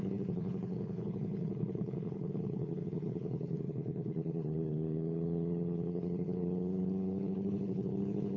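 Motorcycle engine running at a steady cruise while riding, its note shifting slightly in pitch about halfway through.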